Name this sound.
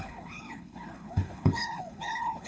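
puppies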